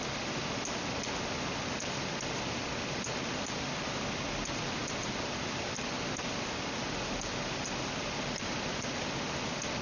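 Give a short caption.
Small bipolar stepper motor stepped by hand, one step at a time, as battery leads are tapped onto its coil contacts.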